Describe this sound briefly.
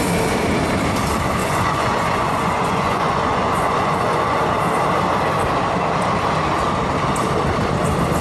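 Indian Railways passenger coaches of an electric-hauled express rolling past at speed: a steady, loud rumble of steel wheels on rail with a fast, continuous clatter from the wheels.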